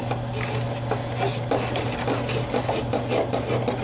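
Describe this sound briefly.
Z-stage platform of an Ultimaker Original Plus 3D printer being worked along its steel guide rods.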